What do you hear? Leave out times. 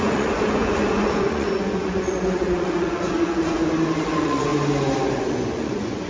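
Metro trains at a station platform.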